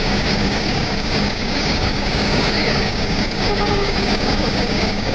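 Guideway bus running along its guideway, heard from inside the cabin: steady engine hum and rumbling running noise.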